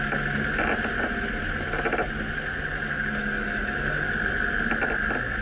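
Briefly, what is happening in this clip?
Off-road vehicle driving slowly over a rough woodland track: a low engine note that rises and falls, with frequent short knocks and rattles from the bumps.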